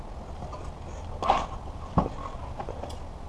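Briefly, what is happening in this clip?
Scattered clicks and knocks as a fat-tire e-bike is handled and tipped over.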